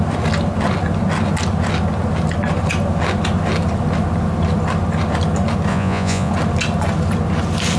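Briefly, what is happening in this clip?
Two people biting into and chewing raw whole cucumbers: irregular crisp crunches and chewing clicks, closely miked, over a steady low hum.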